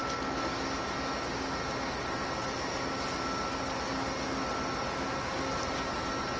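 Container RORO cargo ship's engines and machinery drone steadily across the water as it passes: an even low rumble with a steady hum over it.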